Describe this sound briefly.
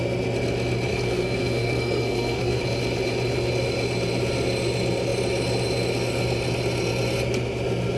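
Bandsaw running steadily, its motor and blade giving a loud, even hum.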